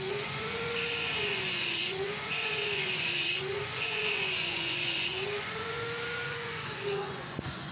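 Handheld electric angle grinder with its disc grinding into a metal pipe in several passes. The motor's pitch rises and falls over and over, and a harsh grinding hiss cuts in and out. The grinding stops about two-thirds of the way through, the motor runs on and winds down, and there is a sharp click near the end.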